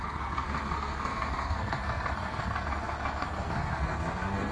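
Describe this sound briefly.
A truck's diesel engine idling steadily.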